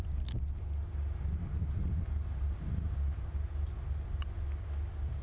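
A steady low rumble, with two sharp snaps of airsoft gun shots, one about half a second in and one near the end.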